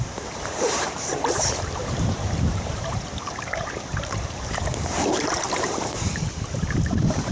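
River water running and splashing around a hooked ide as it is grabbed from the riffle and unhooked, with wind rumbling on the microphone. A few brief louder splashes or handling noises stand out, about a second in and again near the end.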